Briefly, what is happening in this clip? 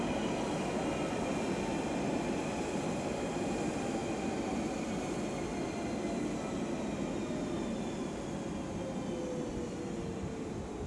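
London Underground 1992 tube stock trains.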